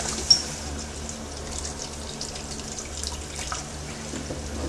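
Kitchen tap running steadily into a plastic bowl in a stainless steel sink as the bowl is rinsed out by hand. A single sharp click about half a second in.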